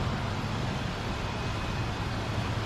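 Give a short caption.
Jet airliner engines running.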